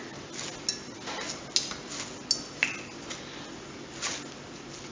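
Slotted metal skimmer tapping and clinking against the rim and side of a kadhai, about half a dozen sharp taps, over the faint steady sizzle of a poori deep-frying and puffing in hot oil.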